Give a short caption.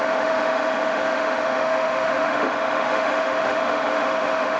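A milling machine's four-insert face-mill cutter taking a dry cut (no coolant) along the edge of a 1030 steel billet.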